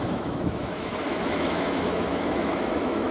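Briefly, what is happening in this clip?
EF66 electric locomotive hauling a container freight train slowly past, its wheels rumbling on the rails.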